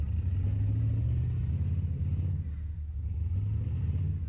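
Off-road buggy's engine revving hard under load as it climbs a muddy embankment. One long rev runs through the first half, eases off about three seconds in, then a second rev comes before it drops back near the end.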